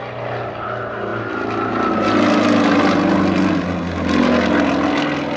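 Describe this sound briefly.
Single-engine aerobatic propeller plane running at display power.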